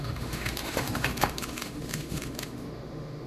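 Foil wrapper of a sealed trading-card pack crinkling as it is picked up and handled: a run of small, sharp crackles.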